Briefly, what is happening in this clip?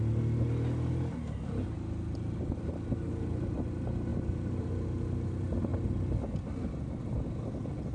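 Motorcycle engine running as the bike pulls away and rides along.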